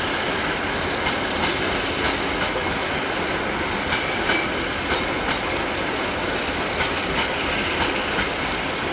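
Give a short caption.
Long train of loaded coal wagons rolling past, its wheels clicking over the rail joints again and again through a steady rolling rumble.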